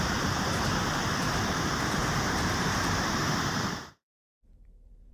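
Loud, steady rush of a muddy river in flood, cutting off suddenly about four seconds in; a faint low hum follows.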